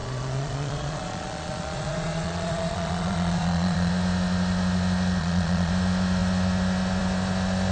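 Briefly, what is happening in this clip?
1999 Yamaha YZF-R6's 600 cc inline-four engine, heard from the bike inside a tunnel.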